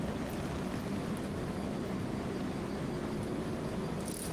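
Tatra T3 tram rolling slowly on street track toward a stop: a steady low hum of its running gear and motors over city background noise, with a faint thin high whine from about a second in and a short hiss near the end.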